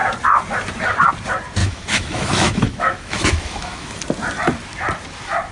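A dog making short, soft noises close to a cat, in quick runs, with a few light knocks.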